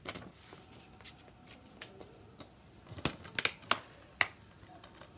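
Scattered faint clicks and taps from handling a plastic Blu-ray case, with a cluster of five or so sharper clicks about three and a half seconds in.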